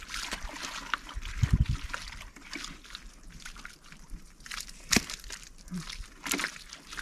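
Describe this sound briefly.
Water sloshing and trickling, with many small clicks and a few dull knocks.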